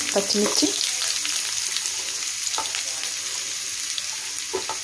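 Hot oil sizzling in a pan of frying chopped onions, green chillies and dried shrimp, a steady hiss with scattered crackling pops that eases off gradually.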